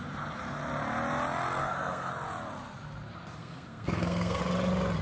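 Ford Mustang doing a burnout: the engine revs while the spinning rear tyres squeal, the squeal wavering up and down. About four seconds in, it gives way abruptly to a louder, deeper engine note.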